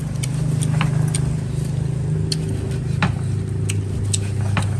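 Several sharp knocks of a chef's knife on a wooden chopping board as grilled beef is sliced, the loudest about three seconds in, with a few light metallic clinks. Under them a motor runs with a steady low hum that shifts slightly in pitch about two seconds in.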